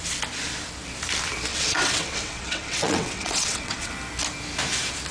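Handling noise from a cellophane-wrapped box and a paper card: scattered sharp clicks and short crinkling rustles, the loudest a little past halfway.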